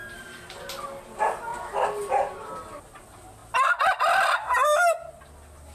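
A rooster crowing once in the second half, a single loud call of about a second and a half made of several linked notes that ends in a falling note, after three short calls a little earlier.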